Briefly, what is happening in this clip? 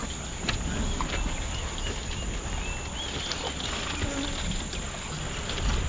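Open-air ambience: a steady low rumble with scattered faint clicks and a few brief soft chirps, over a constant high-pitched whine.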